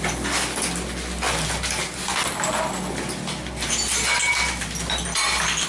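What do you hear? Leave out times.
Irregular clinks and crunches, like footsteps on broken tile and rubble, over a low steady hum.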